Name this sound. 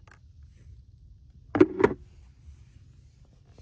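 plastic tray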